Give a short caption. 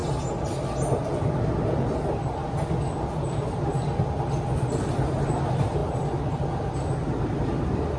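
Steady running noise inside a Kawasaki C151 metro car travelling at speed: a continuous rumble of wheels on rail and running gear, with faint light rattles.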